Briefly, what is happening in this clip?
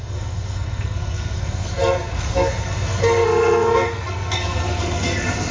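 Approaching diesel freight train sounding its multi-chime air horn.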